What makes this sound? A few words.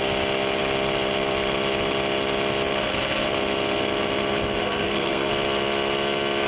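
motorcycle engine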